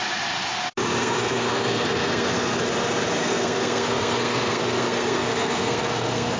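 A steady, noisy rush, then after an abrupt cut a steady hum with several held tones. The hum comes from a train of stainless-steel private passenger cars close alongside the platform.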